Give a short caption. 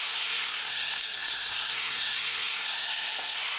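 Corded electric drill used as an improvised grass trimmer, its motor running continuously at speed with a steady whine that wavers slightly in pitch as it cuts through grass and weeds.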